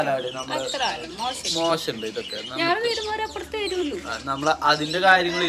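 A man and a woman talking, with continuous conversational speech.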